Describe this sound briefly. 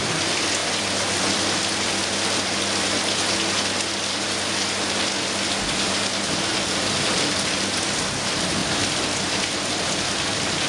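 Heavy monsoon rain pouring down steadily, splashing onto paved ground and a flooded street, with a low steady hum beneath it.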